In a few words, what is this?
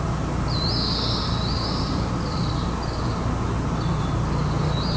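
birds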